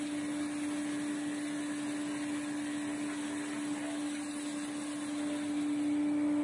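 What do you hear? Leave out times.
Broom-handle rounding machine running, its motor and cutter head giving a steady hum over a constant hiss as square wooden sticks are fed through the feed rollers to be turned round.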